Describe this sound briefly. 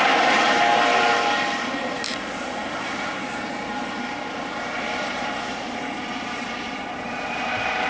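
Eurocopter EC135 T2 helicopter flying low overhead, its rotor and turbine noise steady and loud as it passes close.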